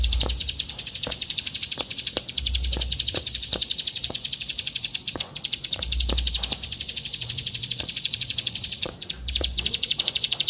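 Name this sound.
prinia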